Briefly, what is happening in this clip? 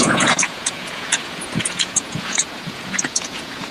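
Small dogs' claws clicking on paving stones as they walk.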